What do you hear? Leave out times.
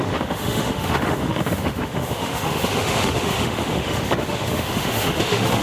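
Passenger train running along the track, heard from aboard a coach: a steady rumble and clatter of the wheels on the rails.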